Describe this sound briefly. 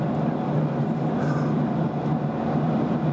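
Steady drone of a Boeing 737-800 heard from inside the passenger cabin: its CFM56 engines and the airflow over the fuselage, holding an even level.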